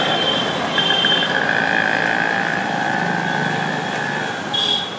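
Busy city street traffic: motorbikes and auto-rickshaws running past, with a steady engine hum and short horn blasts now and then.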